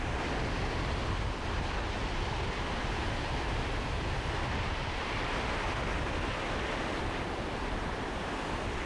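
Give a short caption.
Small surf waves breaking and washing over shallow sand, a steady rush of water with wind buffeting the microphone underneath as a low rumble.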